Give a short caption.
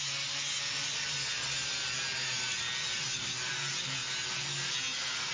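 Electric disc sander running steadily while sanding excess epoxy squeeze-out inside a fibreglass boat hull, a continuous grinding hiss over a low hum.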